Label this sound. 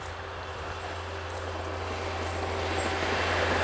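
compact loader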